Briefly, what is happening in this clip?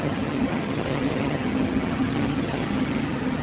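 Escalator running.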